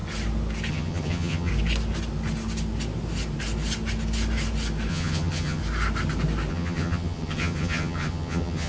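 Small paintbrush scrubbing and dabbing on paper through a thick mix of ink, orange juice and cloves: faint, quick, scratchy strokes.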